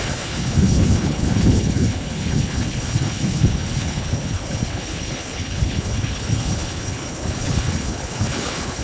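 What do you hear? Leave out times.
Pressure washer running with a steady whine while its spray hisses onto a truck's hood, rinsing the soap off the paint.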